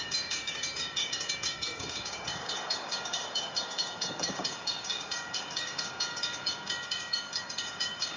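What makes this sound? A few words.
train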